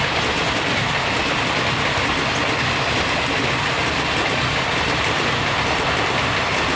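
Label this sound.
passenger train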